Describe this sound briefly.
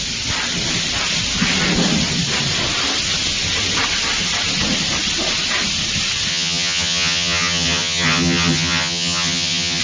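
Steam cleaner wand blasting steam: a steady, loud hiss that runs on without a break.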